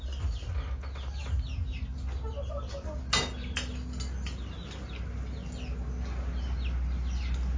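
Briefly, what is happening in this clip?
Chickens peeping over and over in short, high, falling calls.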